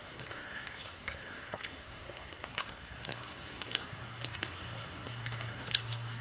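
Close-miked eating sounds: scattered sharp, wet clicks and smacks of chewing as fingers pick curried pomfret flesh off the bones, the loudest click about five and a half seconds in.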